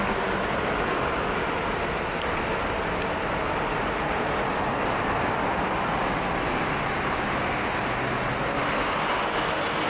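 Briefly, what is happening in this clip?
Steady traffic hum beneath an elevated transit line.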